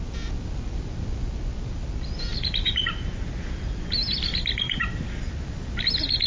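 Recorded bald eagle calls played from a small handheld player: three short runs of rapid, high chirping notes, each falling slightly in pitch, about two seconds apart.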